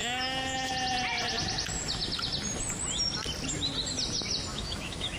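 A sheep bleats once near the start, a single long, steady call lasting about a second and a half. High, fast chirring trills come and go behind it.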